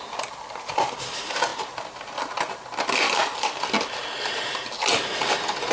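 Small cardboard box being handled and its inner tray slid out of the sleeve: irregular clicks, taps and short scrapes of cardboard, several sharp ones a second or two apart.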